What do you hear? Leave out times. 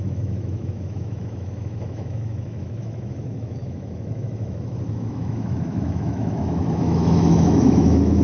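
Heavy diesel truck engine idling steadily.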